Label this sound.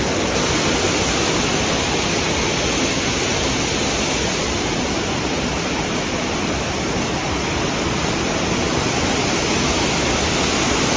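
rushing water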